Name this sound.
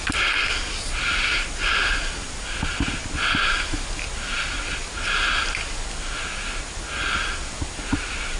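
breathing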